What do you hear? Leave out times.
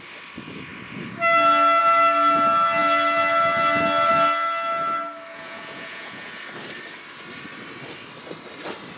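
Steam locomotive working a loaded coal train.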